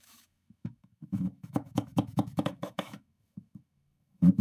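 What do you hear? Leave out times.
Kitchen knife cutting zucchini on a wooden cutting board.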